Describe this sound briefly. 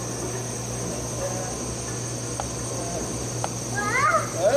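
A steady, high-pitched chorus of insects, crickets or similar, runs without a break over a low steady hum.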